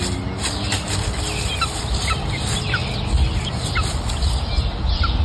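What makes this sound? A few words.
chicken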